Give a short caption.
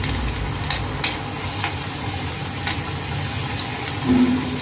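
Batter-coated chicken pieces deep-frying in hot oil in a wok: a steady sizzle with scattered crackling pops.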